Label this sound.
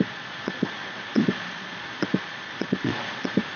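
computer mouse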